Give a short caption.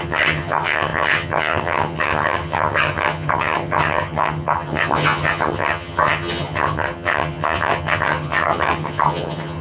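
Chukar partridges calling.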